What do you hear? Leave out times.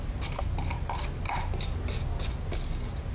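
A small stick tapping and scraping inside a plastic cup in quick light ticks, working the last of a thin patching-compound slurry out into a clay mold.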